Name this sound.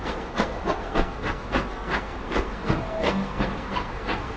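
bee smoker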